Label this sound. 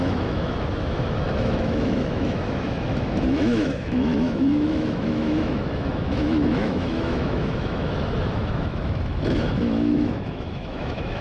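dirt bike engine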